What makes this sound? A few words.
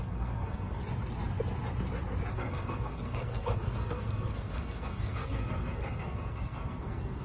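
dog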